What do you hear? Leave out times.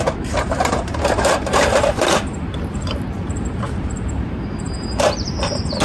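Metal kitchen tongs clicking and clattering against a frying pan and plate while serving sausages and onions, in two runs of rapid sharp clicks, the first longer and louder, over a steady low rumble.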